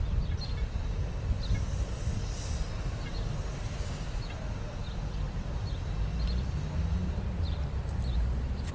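Wind buffeting the microphone as a fluctuating low rumble, with faint, scattered high bird chirps over it.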